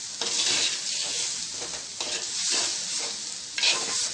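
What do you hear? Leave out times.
Slotted spatula stirring and scraping grated jackfruit and coconut around a clay pot, in repeated irregular strokes, over a steady light sizzle of the stir-frying food.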